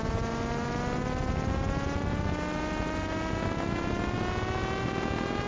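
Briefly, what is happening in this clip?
A faint hum with several overtones, its pitch rising slowly and steadily, over a steady hiss.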